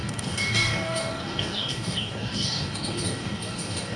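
Small birds chirping in the background. About half a second in, a short click is followed by a bright bell-like ding that rings for about a second and fades.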